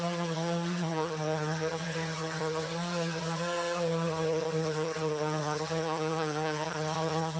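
Electric random orbital sander running on a wooden furniture frame: a steady motor hum whose pitch wavers slightly as the sander is pressed and moved over the wood.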